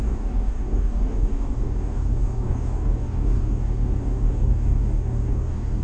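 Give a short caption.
Steady low rumble of a car driving, its engine and tyre noise heard from inside the cabin.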